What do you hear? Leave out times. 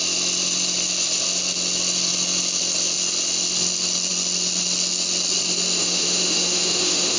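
xTool MetalFab 1200 W handheld laser welder running a long continuous weld on sheet-steel car body panel.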